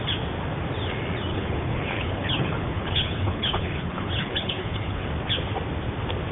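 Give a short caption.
A flock of eastern spot-billed ducks feeding on a grassy bank: scattered short clicks and rustles as they peck.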